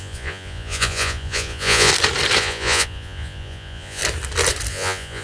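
Clear plastic zip-top bag crinkling and rustling in the hands in short spells, the loudest for about a second around one and a half seconds in.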